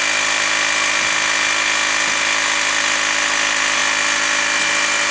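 Small air compressor running steadily as it builds pressure for the compactor's pneumatic actuator, a motor hum with a steady high whine over it. It cuts off suddenly near the end.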